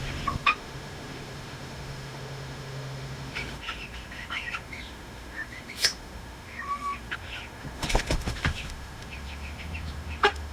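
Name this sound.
chicken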